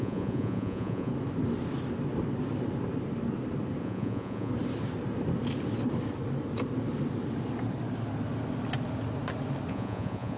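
A car driving on a wet road, heard from inside the cabin: a steady low engine and tyre rumble, with a few light ticks in the second half.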